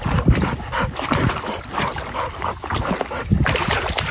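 A dog splashing in shallow water, pawing and snapping at the surface, with many irregular splashes and a couple of sharper slaps.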